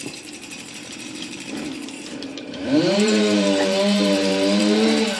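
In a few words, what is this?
power tool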